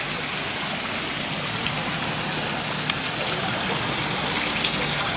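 Steady hiss of falling water, getting a little louder from about halfway through.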